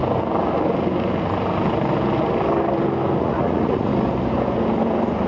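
Eurocopter EC175 helicopter flying low just above the ground: a steady rapid chop from the main rotor over the running turboshaft engines, with a thin high turbine whine.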